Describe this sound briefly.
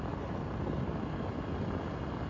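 Steady rush of wind and road noise while riding along in a moving open vehicle, the wind buffeting the microphone.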